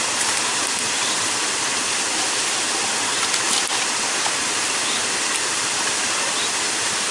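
Steady rush of river water tumbling near a waterfall, an even hiss throughout, with a few faint clicks on top.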